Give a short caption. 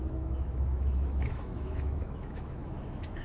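Fingers taking an anode cover bolt out of the outboard's block by hand: faint small clicks over a steady low rumble of handling noise.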